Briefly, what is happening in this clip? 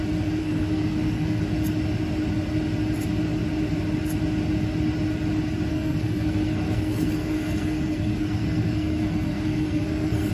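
Steady machine hum with a low steady tone, like room ventilation or a fan.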